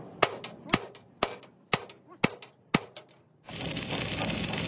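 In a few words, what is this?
hammer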